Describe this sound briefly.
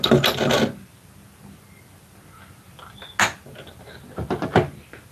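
Clicks and knocks of hard objects being handled and set down.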